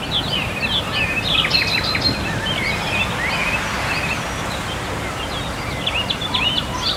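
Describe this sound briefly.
Many small birds chirping and twittering over a steady background hiss.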